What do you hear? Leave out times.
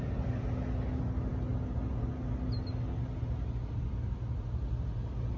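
Steady low rumble of vehicle engines.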